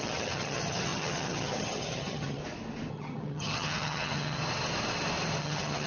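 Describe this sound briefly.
Electric-motor-driven sewing machine stitching a trouser leg seam.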